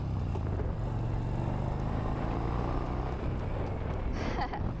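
Yamaha Bolt's air-cooled V-twin engine running steadily while riding, with wind noise.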